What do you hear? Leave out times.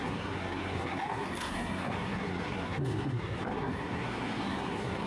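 Battle Motors LET2 rear-loader garbage truck's engine idling.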